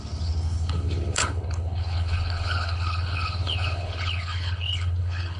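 Birds chirping over a steady low hum that cuts off abruptly near the end, with one sharp click nearly one and a half seconds in.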